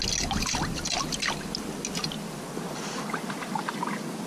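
Water splashing and dripping in an ice-fishing hole as a hooked fish on the line is hauled up through it: a quick run of sharp splashes over the first two seconds, then a few fainter drips about three seconds in.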